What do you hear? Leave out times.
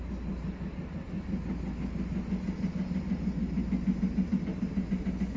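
TE-90 light rail car running along the track, heard from on board: a steady low rumble of wheels and running gear with a fast rhythmic pulsing.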